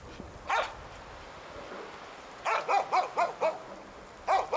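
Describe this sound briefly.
Moose-hunting dog barking in quick runs of several barks with short pauses between them: a loose hunting dog baying at a moose it has found.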